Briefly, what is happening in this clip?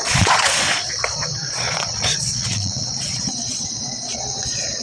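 Steady high-pitched chirring of insects.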